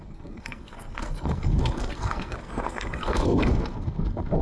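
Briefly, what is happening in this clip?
Mountain bike descending a steep, loose stony track: tyres crunching and clattering over rocks and the bike rattling in uneven bursts, with wind buffeting the microphone.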